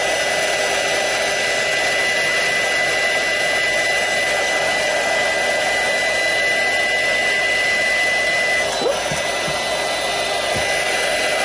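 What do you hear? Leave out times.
Embossing heat gun switched on.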